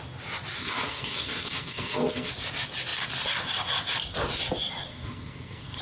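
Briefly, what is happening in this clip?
Kitchen knife sawing through a crusty Vietnamese baguette on a wooden chopping board.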